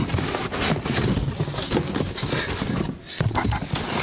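Cardboard boxes being rummaged through and shifted inside a larger cardboard shipping carton: continuous rustling and scraping with irregular knocks.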